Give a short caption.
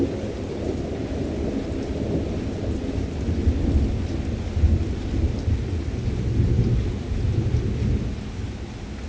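Thunder rolling over steady heavy rain.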